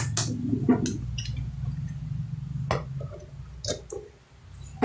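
About six sharp clicks and knocks from hands working a power outlet box and its switch to power up a CRT TV for testing, the loudest near the end, over a steady low hum.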